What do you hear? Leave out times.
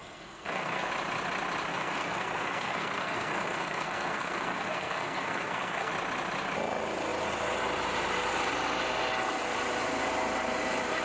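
Steady vehicle engine noise that changes abruptly a few times.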